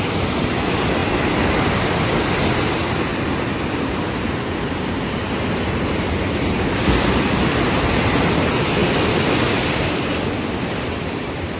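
Ocean surf: waves breaking and washing in as foam, a steady rushing noise that swells twice.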